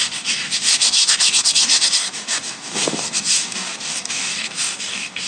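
Bristle paintbrush scrubbing oil paint onto a stretched canvas in rapid back-and-forth strokes, about eight a second. The strokes slow and become sparser about halfway through.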